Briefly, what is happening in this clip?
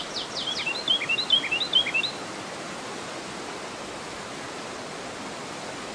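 Steady rush of river water pouring over a dam weir into rapids.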